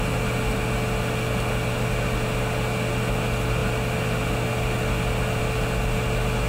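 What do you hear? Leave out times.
Hot air rework gun blowing steadily, a faint hum with an even hiss over it, while a chip is being reflowed onto a circuit board.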